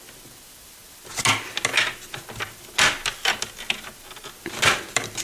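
Plastic clicks and knocks from a paper trimmer as cardstock is lined up and its clear guide arm is set down on the sheet. There is a cluster of sharp clicks about one and a half seconds in, and the loudest single clacks come about three and four and a half seconds in.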